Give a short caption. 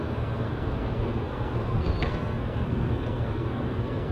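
Scania R580 truck's V8 diesel engine running steadily with an even low drone.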